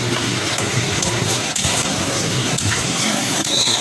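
A large curved butcher's knife cutting through the head of a katla fish on a wooden block, giving about six sharp, irregular clicks and knocks of the blade. Behind it is a steady motor-like hum.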